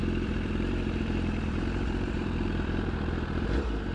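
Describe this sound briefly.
2018 BMW S1000RR's inline-four engine idling steadily while the bike waits in traffic.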